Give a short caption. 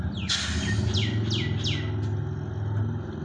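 Hermetic refrigerator compressor running with a steady low hum, pumping air during a pressure check.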